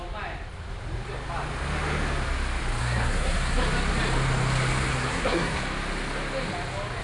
Walking through the town's market, Traffic Sound, Binaural recording, Zoom H6+ Soundman OKM II